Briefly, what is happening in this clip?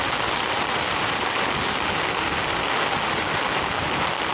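Heavy rain pouring down in a steady, loud hiss that does not let up.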